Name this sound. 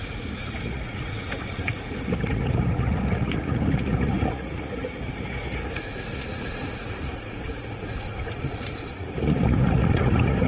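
underwater bubbles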